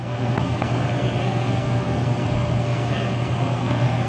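Steady low electrical hum of a refrigerated drinks vending machine running, with a single sharp click about half a second in.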